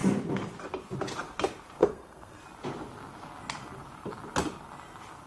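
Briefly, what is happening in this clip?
A slotted metal spoon and a wooden spatula knocking and scraping against a stainless steel pot while noodles and vegetables are tossed, an irregular run of clinks and knocks.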